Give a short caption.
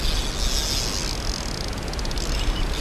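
Steady low rumble of wind and water on the camera's microphone.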